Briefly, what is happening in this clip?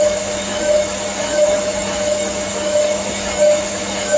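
Hotpoint Ariston Aqualtis washing machine running its wool program's rinse, its drum turning slowly in the water.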